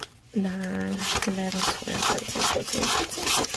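Paper dollar bills rustling and snapping as they are thumbed through and counted by hand: a quick run of short crisp strokes from about halfway in.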